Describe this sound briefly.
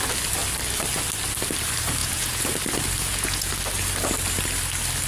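Steady rain falling: a constant hiss with individual drops landing as scattered sharp ticks, over a low rumble.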